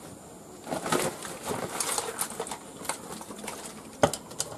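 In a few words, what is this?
plastic bag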